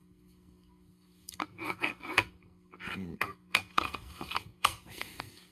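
HK P30SK pistol being worked into a basket-weave Kydex holster: plastic scraping and rubbing with several sharp clicks, starting about one and a half seconds in.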